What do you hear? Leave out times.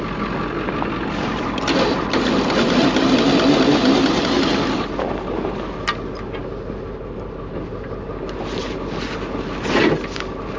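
Tow truck engine running steadily.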